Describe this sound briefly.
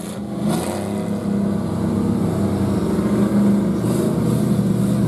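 Engines of several lifted mega trucks and side-by-sides running together as they drive through muddy water holes, the pitch rising and falling as they are throttled.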